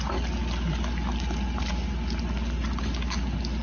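Hands mixing freshly watered masa dough in a plastic bowl: faint, soft squishing with a few light taps, over a steady low hum.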